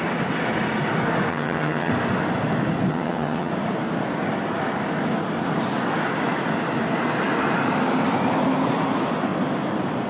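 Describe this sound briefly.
Steady city street traffic noise, a constant wash of passing vehicles.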